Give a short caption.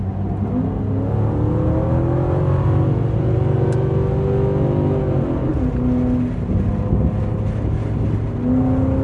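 Lincoln Mark VIII's 4.6-litre V8 heard from inside the car while lapping a track.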